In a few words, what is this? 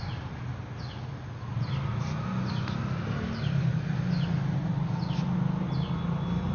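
bird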